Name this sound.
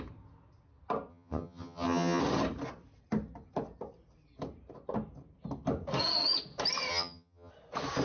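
power drill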